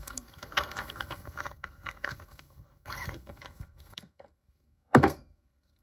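Handling noise of objects being moved about: a run of clicks, rustles and scrapes for about four seconds, then one loud knock about four and a half seconds in.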